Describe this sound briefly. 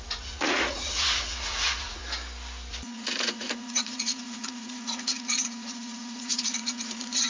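Small scattered clinks and taps of an applicator against a glass jar and a wooden sledgehammer handle as boiled linseed oil is brushed on, over a steady hum.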